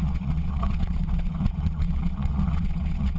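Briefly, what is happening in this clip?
Steady low rumble of a mountain bike rolling fast over a wet dirt road, heard through a bike-mounted action camera: tyre and road noise mixed with wind.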